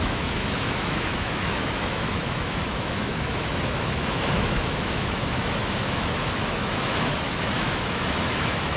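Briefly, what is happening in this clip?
Ocean surf breaking in a decent swell: a steady wash of waves, with wind buffeting the microphone.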